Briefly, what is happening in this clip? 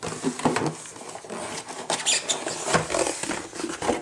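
Cardboard box being opened and the paper wrapping inside handled.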